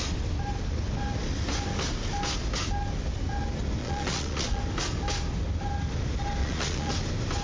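Freight train of steel hopper wagons rolling past close by: a steady low rumble of wheels on rail, with groups of sharp clicks as the wheelsets cross rail joints. A short high-pitched tone repeats about twice a second over it.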